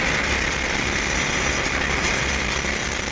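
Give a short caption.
Tracked excavators' diesel engines and hydraulic machinery running steadily on a demolition site, a continuous rough mechanical noise with a deep rumble.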